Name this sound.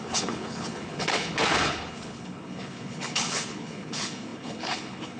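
car liftgate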